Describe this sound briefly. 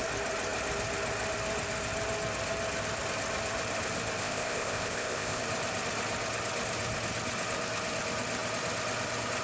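1957 Chevrolet Bel Air's 283 V8 idling steadily, heard close under the open hood, with a thin whine over the engine note that creeps slightly up in pitch.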